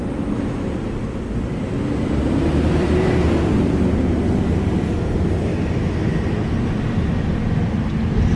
Av Marcil, Montréal, QC, Canada - Parc Notre-Dame
Recorded with a H4n in stereo, seated on a bench.
Nice weather.
Traffic sounds (buses, cars, ...)
Machinery.
School close by (children screams).
People passing by, talking.